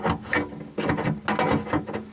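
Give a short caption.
Irregular metallic clinks, taps and knocks as a burner element on a Suburban RV cooktop is unfastened and swapped, with a wrench and the burner's gas fittings knocking against the stainless-steel stove pan.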